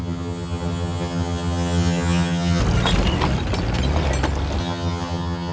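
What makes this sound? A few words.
vehicle engine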